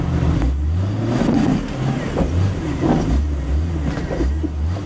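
A Jeep Cherokee's engine running at low revs, its pitch stepping up and down as it crawls along a rough dirt trail. Several knocks and bumps come from the vehicle going over the uneven ground, the loudest about a second in.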